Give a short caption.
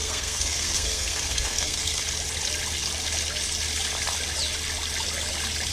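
Water trickling steadily.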